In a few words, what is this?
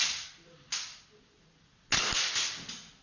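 airsoft pistol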